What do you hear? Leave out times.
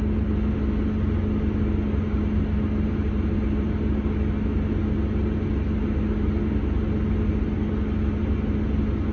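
Steady drone of a Class 159 Sprinter diesel multiple unit heard inside the passenger saloon, with a constant low hum from the underfloor diesel engine while the train runs slowly into a station platform.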